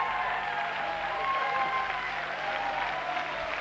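Studio audience applauding, a steady spread of handclaps that eases off slightly toward the end.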